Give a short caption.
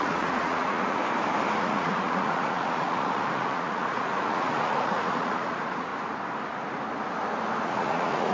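Road traffic on a city street: cars passing by, the noise swelling and fading.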